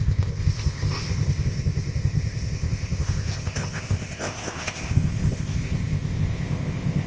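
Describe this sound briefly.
Polaris RZR XP 1000's twin-cylinder engine running low and steady under load as the side-by-side crawls up a steep rocky climb.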